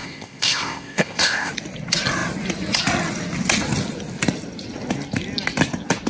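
Roller-ski pole tips striking asphalt in a steady skating rhythm, a sharp click about every three-quarters of a second, over the low rolling of the roller skis' wheels. The clicks come faster and closer together in the last couple of seconds.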